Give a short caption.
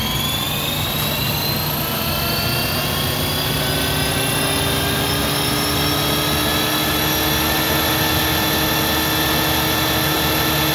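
Scale RC helicopter spooling up.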